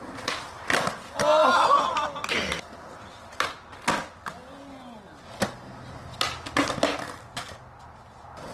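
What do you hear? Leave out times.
Skateboards doing flip tricks on smooth concrete: many sharp pops of the tail and slaps of the board landing, often in quick pairs, with wheels rolling between them.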